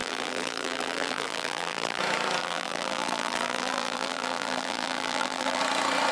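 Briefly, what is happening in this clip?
Sno-Tek two-stage snowblower's small gas engine running steadily under load while the machine throws snow.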